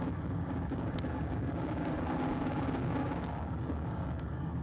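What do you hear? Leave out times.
Car running at steady speed on a race track, heard from a bumper-mounted camera: a loud, steady drone of engine and exhaust mixed with tyre and wind rush.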